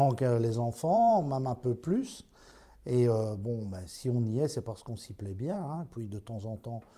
Court-St.-Étienne, Belgique - The school director
Children ask questions to their school director, as these children want to learn how to become a press reporter.